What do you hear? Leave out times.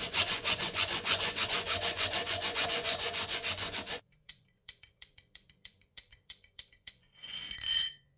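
Two long strokes of a hand file across the edge of a steel wrench part held in a vise.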